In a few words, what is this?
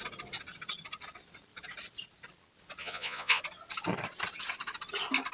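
paintbrush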